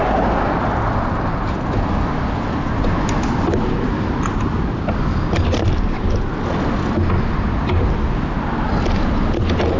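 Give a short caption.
Wind buffeting the microphone while riding a bicycle along a road, with road traffic.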